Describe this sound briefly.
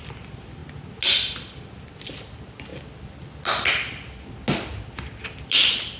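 Plastic squeeze tubes of children's washable paint being handled and squeezed onto slime: about six sharp plastic clicks, each trailing off briefly.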